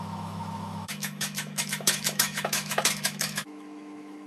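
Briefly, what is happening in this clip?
Workshop clips cut together: a steady low hum.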